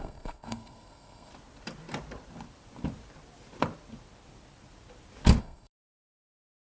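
A few faint, scattered clicks and knocks, then one louder thump about five seconds in, after which the sound cuts to dead silence.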